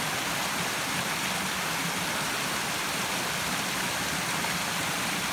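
Small woodland stream rushing over rocks, a steady, even rush of water.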